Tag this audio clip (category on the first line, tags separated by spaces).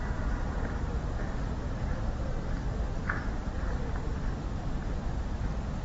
Soundscapes > Nature
artistic-intervention sound-installation raspberry-pi Dendrophone alice-holt-forest modified-soundscape natural-soundscape nature field-recording phenological-recording soundscape data-to-sound weather-data